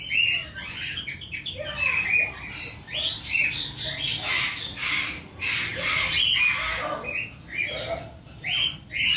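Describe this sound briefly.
Many aviary birds chirping: short, high chirps in quick succession, with scattered sharp clicks.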